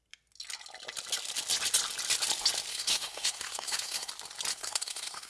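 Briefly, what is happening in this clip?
Whole spices and dried red chillies sizzling and crackling in hot oil in an aluminium pot.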